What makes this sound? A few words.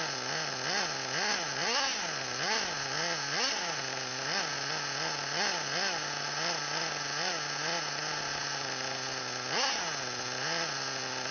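RC car engine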